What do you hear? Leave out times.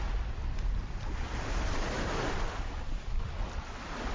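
Small waves breaking and washing up the sand at the water's edge.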